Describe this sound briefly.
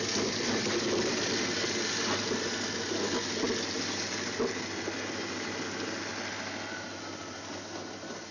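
Home-built apple pulping machine running, its spinning drum chopping apples into pulp.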